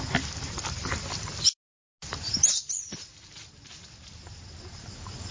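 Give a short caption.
Macaques scuffling over dry leaf litter, with a steady high insect drone behind.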